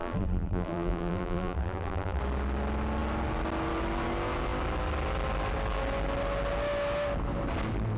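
Lamborghini engine accelerating hard, with a brief break and drop in pitch about half a second in, then one long steady climb in pitch that breaks off near the end. Loud wind rush from the open cockpit runs under it.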